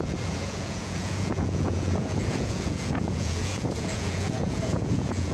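Steady low drone of a ship's engines, with wind buffeting the microphone over it.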